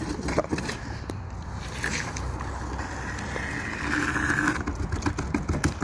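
Cardboard boxes scraping and sliding over asphalt as a toddler pushes them along: a continuous rough scrape with a few knocks.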